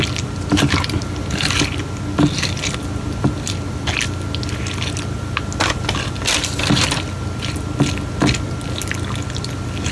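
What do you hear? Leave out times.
Rubber spatula stirring a thick, wet filling of chicken, frozen mixed vegetables and canned cream soups in a pie crust: faint, irregular squishing and scraping with small clicks.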